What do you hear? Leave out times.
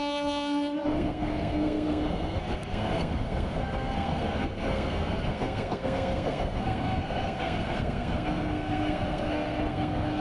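An EMU local train's horn sounds a steady note.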